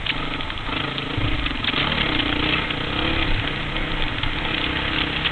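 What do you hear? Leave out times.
Honda dirt bike engine running while riding a sandy trail, its pitch rising and falling with the throttle. Heard from the rider's helmet, mixed with a constant rattling rush of wind and ride noise.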